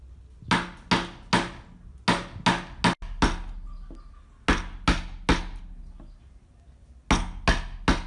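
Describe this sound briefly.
Wood chisel being struck to chop out the throat of a wooden hand-plane body.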